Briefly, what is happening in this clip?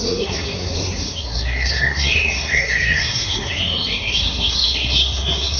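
A chorus of songbirds singing in a spring woodland: many overlapping chirps, trills and whistles.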